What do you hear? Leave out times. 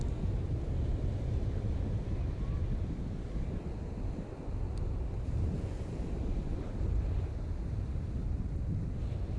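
Ocean surf breaking and washing up a sandy beach, swelling and easing with the waves, under heavy wind rumble on the microphone.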